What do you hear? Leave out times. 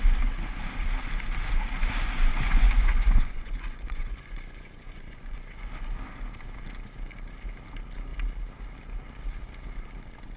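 Wind buffeting a mountain bike's action-camera microphone, with the tyres rumbling over a loose gravel trail.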